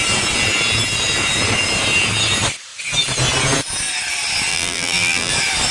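An angle grinder's thin abrasive cutting disc cuts through a thin metal strip clamped in a vise. It makes a loud, hissing grinding noise that breaks off briefly about two and a half seconds in, then resumes.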